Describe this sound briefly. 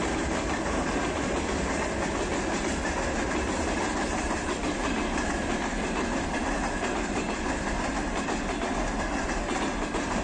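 Wagons of a long Russian freight train (open wagons, covered grain hoppers and container flatcars) rolling past, wheels running on the rails in a steady, loud, unbroken rumble.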